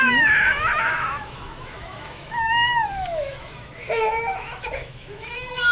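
Baby fussing with a few high-pitched, whiny, half-crying calls: a longer one at the start, a falling one about two and a half seconds in, and short ones near the end.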